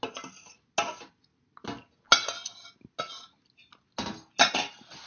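Metal spoon scraping and clinking against a nearly empty stainless steel saucepan, in a string of short, sharp scrapes as the last of the sauce is scooped out.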